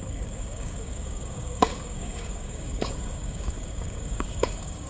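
Tennis rally on a hard court: four sharp pops of racket strings hitting the ball and the ball bouncing, the loudest about two seconds in, over a steady high-pitched whine.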